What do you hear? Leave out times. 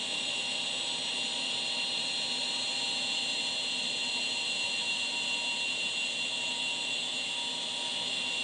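Small jet aircraft's engines whining as it taxis in, a steady high-pitched whine over a hiss of rushing air.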